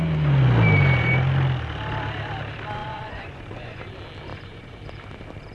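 A vehicle engine, likely a jeep pulling up. Its low engine note falls and rises, loudest about half a second in, then dies away, leaving a faint low background.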